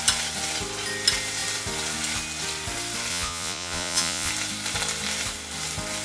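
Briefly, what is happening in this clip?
Strips of green bell pepper sizzling in a frying pan while being stirred with chopsticks.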